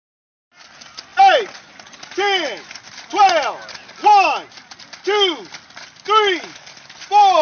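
A single voice shouting a short one-word call in a steady cadence, about once a second, seven times, each call rising then falling in pitch. It is the kind of rhythmic call used to pace a youth football drill. The first second is silent.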